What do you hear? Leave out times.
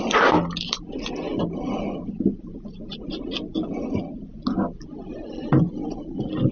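Small handling noises as a tempered-glass screen protector is fitted onto an Insta360 action camera's lens: light scrapes and rustles of backing film, with a few sharp clicks.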